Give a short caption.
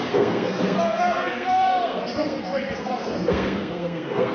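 Several heavy thuds of wrestlers' bodies hitting the canvas of a wrestling ring, over people shouting in the hall.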